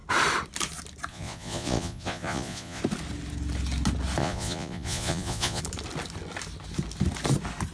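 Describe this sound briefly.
Cardboard shipping carton being torn open by hand.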